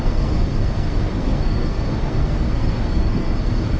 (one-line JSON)
{"title": "Hauptbahnhof Bremen - platform 8 ventilation drone", "date": "2016-06-05 20:30:00", "description": "exhaust air fan drone at platform 8, Bremen main station\n(Sony PCM D50, Primo EM172)", "latitude": "53.08", "longitude": "8.82", "altitude": "7", "timezone": "Europe/Berlin"}